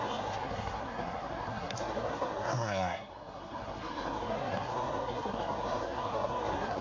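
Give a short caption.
Yamaha Factor 150's single-cylinder four-stroke engine running at low speed, mixed with wind rush on a helmet camera.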